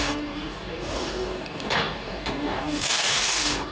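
A woman breathing hard through her mouth while pulling seated-row reps to failure, with the loudest long exhale about three seconds in. A single click about two seconds in.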